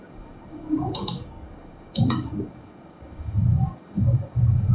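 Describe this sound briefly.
Computer mouse clicking in near silence.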